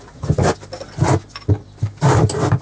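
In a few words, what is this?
drill press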